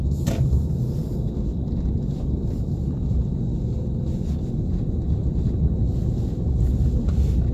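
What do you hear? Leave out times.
Car cabin road noise while driving on snow-covered streets: a steady low rumble of engine and tyres, heard from inside the car, with a few faint clicks.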